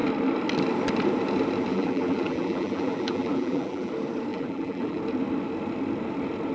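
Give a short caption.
A bicycle coasting downhill.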